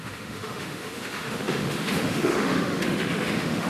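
A church congregation getting to their feet: a shuffling, rustling noise of many people rising from the pews that swells from about one and a half seconds in, with a few light knocks.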